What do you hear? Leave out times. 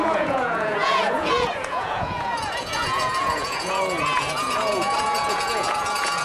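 Spectators at a football game: many voices talking and calling out at once, with no single clear talker.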